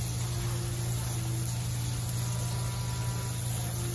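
A steady low hum over white wine and butter sauce simmering in a skillet, just brought back to a quick boil after deglazing.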